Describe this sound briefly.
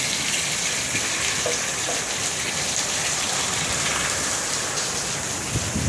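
Steady heavy rain from an Arizona monsoon storm, pouring down, with low rumbles of thunder now and then.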